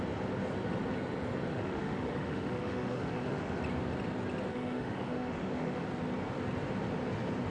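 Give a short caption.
Cabin noise of an MD-82 airliner during its takeoff roll and climb-out: the tail-mounted Pratt & Whitney JT8D turbofan engines running at takeoff thrust, a steady loud noise with several steady whining tones, heard from inside the cabin.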